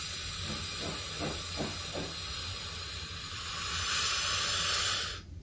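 A person's long, slow inhale, a faint steady hiss of air lasting about six seconds and stopping sharply near the end. It is a demonstration of a diaphragmatic breath, with the chest lifting only at the last part of the inhale.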